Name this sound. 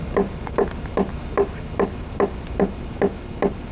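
mallet and gouge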